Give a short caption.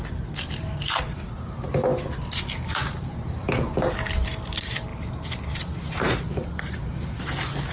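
Cardboard tubes of a firework cake being pried and torn apart by hand: irregular ripping, scraping and sharp snaps of paper and glued cardboard.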